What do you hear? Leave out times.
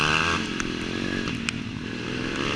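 Single-cylinder four-stroke pit bike engine revving up and down as it is ridden over a rough dirt trail, picked up by a camera on the bike, with clatter from bumps.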